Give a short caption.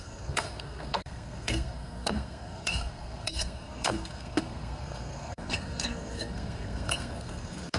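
Large serrated knife chopping into the husk of a green coconut: a few scattered knocks.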